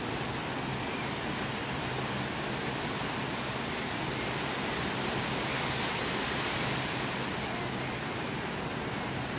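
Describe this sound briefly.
Steady rushing outdoor noise, even and unbroken, with a few faint short high chirps.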